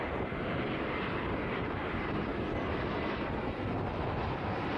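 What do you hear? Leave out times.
Airbus A321neo airliner on final approach with its landing gear down. Its jet engines give a steady rumble with a thin high whine over it, growing a little louder as it nears.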